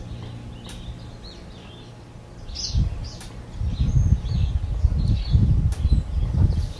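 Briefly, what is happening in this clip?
Small birds chirping in short, high calls scattered through the outdoor air, with a few sharp clicks.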